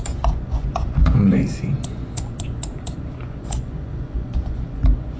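Computer keyboard being typed on: irregular key clicks, some louder than others, with a short low sound about a second in.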